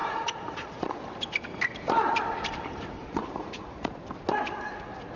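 Tennis rally on a hard court: a string of sharp ball strikes and bounces, about one every half second to a second, with a short pitched sound after several of them.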